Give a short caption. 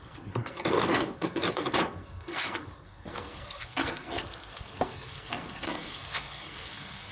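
Chicken sizzling on a barbecue grill.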